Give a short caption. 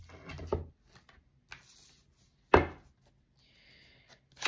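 Tarot cards being handled at a wooden table.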